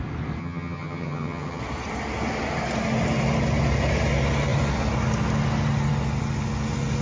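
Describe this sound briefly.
Claas Axion 930's six-cylinder diesel engine running steadily under load as the tractor pulls a reversible plough through stubble.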